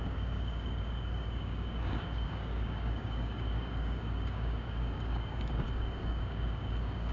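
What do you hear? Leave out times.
Boat motor running steadily with a low hum and a constant high-pitched whine.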